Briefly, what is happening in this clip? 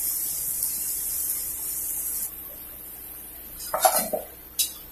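Urad dal bhallas deep-frying in hot oil in a kadhai.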